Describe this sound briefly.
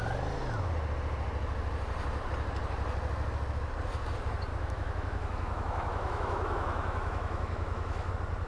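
Suzuki Gladius 650's V-twin engine running as the motorcycle rides off through traffic.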